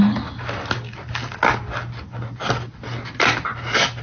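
Small scissors snipping through paper: a handful of separate short snips, the two loudest near the end.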